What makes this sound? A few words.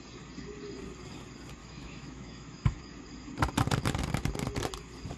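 clicking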